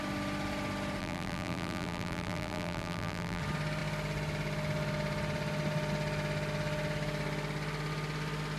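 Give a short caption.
Thomas 85 skid steer loader's engine running steadily as the machine is driven, its pitch shifting a little now and then.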